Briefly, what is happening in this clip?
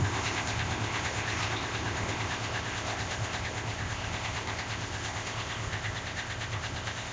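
Gurdial combine harvester harvesting soybean: its diesel engine and threshing machinery run steadily with a strong low hum. The sound slowly grows fainter as the machine moves away.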